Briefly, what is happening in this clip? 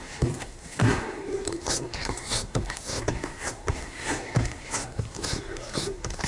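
Fluffy slime made from white glue, shaving cream, liquid starch and Model Magic being squished and pressed flat by hand, giving irregular crackling pops and squelches.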